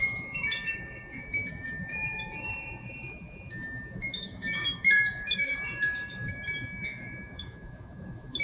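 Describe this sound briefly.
Two hand-held cylindrical chimes, swung gently so their inner clappers strike the tuned rods. The result is an irregular, continuous cascade of bright tinkling notes that ring on and overlap.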